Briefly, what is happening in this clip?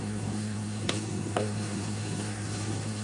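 Breaded chicken nuggets sizzling as they deep-fry in hot oil in a pan.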